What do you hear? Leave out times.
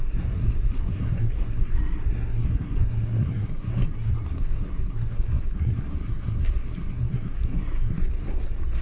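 Scania OmniLink city bus heard from inside while running, a loud, steady low drone of engine and road noise.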